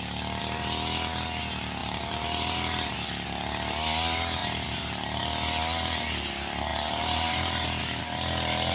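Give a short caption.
Backpack brush cutter with a round metal blade running while cutting grass.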